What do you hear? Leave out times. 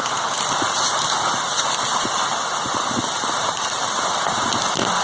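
Handling of alligator clips on spark plugs.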